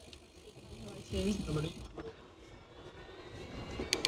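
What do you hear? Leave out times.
Riding noise of an e-bike on a forest path: uneven low rumble of wind and tyres on the camera's microphone.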